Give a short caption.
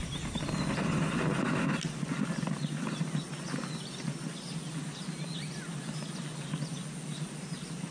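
A cast with a baitcasting rod and reel.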